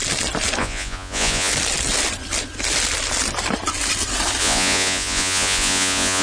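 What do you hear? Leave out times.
Bubble wrap being handled and pulled open by hand.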